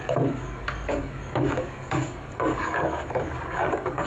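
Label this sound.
spoon stirring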